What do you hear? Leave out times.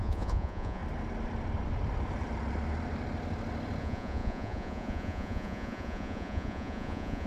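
2009 New Flyer D40LFR transit bus with its Cummins ISL diesel running steadily at an unchanging pitch.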